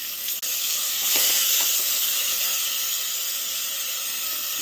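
Chopped tomatoes sizzling as they land in hot oil with frying onions in a pressure cooker pan: a steady hiss that swells about a second in and then slowly eases off.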